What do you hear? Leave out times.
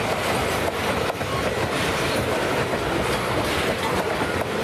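Freight cars of a long train rolling past at steady speed, a continuous rumble and rattle with the wheels clicking over the rail joints.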